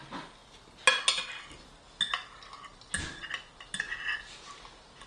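Metal fork and spoon scraping and clinking against a plate, in four short bursts about a second apart.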